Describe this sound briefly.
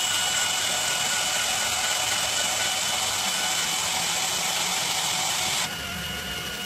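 Small electric water pump running in a miniature tank.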